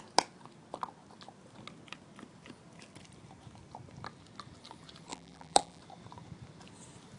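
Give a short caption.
Black Labrador retriever gnawing a chew bone.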